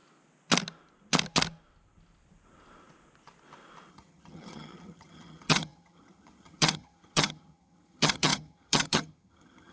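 Airsoft gun firing single shots: about ten sharp cracks, several in quick pairs, over light rustling.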